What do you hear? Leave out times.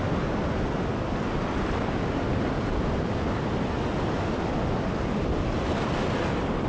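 Sea surf breaking and washing up the beach in a steady rush, swelling to a louder hiss a few times, with wind rumbling on the microphone.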